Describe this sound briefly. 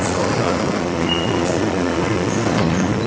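London Underground tube train slowing to a stop alongside the platform, with a steady rumble.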